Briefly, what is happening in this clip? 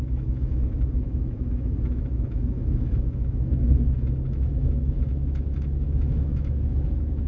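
A road vehicle on the move: a steady low rumble of engine and road noise.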